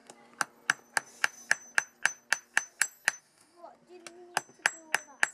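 Hammer blows on red-hot steel laid on a steel anvil block, hand-forging an arrowhead. The strikes come steadily at about three a second, each with a high ring, and break off for about a second in the middle before starting again.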